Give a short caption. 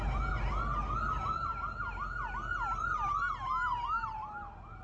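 Emergency vehicle siren heard from inside a semi-truck cab.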